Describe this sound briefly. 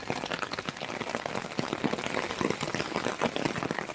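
Steady rain falling on water-covered paving, a dense patter of drops hitting the puddled surface.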